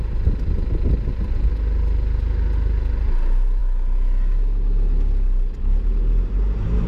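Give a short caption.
Cummins 4BT four-cylinder turbo-diesel in a Ford Ranger, heard from inside the cab as the truck is driven through the gears of its manual transmission.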